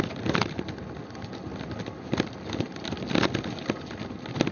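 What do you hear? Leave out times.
Footsteps scuffing and crunching on a gritty concrete path, in irregular knocks over a steady rustling haze.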